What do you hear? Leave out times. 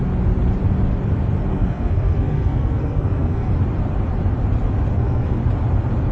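Road and engine noise inside a moving vehicle's cabin.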